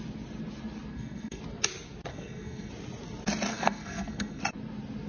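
A large kitchen knife crunching down through a crisp, flaky baked pastry crust, crackling for about a second around the middle. A single sharp click comes about one and a half seconds in, and a steady low hum runs underneath.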